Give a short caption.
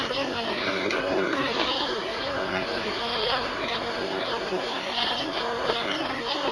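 Insects chirping in short, high-pitched runs that come and go, over a steady background hiss.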